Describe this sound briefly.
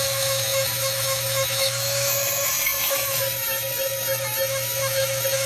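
Dremel rotary tool with a small grinding stone running at a steady high whine while it grinds the cutter teeth of a chainsaw chain, the grinding on the metal varying over the whine. It is sharpening the underside of each tooth to put a fresh cutting hook on it.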